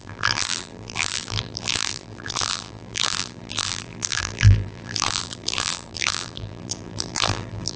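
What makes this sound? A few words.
slime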